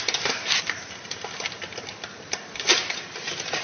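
Irregular light clicks and ticks, a slightly louder one about three seconds in.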